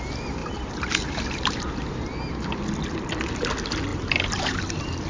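Lake water splashing and trickling around a landing net as a small carp is netted and lifted from the shallows, with a few scattered knocks and some faint high chirps.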